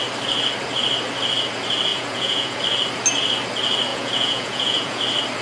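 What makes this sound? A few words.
cricket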